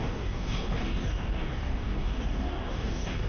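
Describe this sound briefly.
A JR Freight train hauled by an EH500 electric locomotive rolling through the yard. Its wheels click steadily over rail joints.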